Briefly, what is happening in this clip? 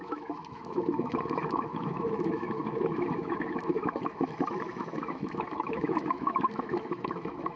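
Scuba diver breathing through a regulator underwater.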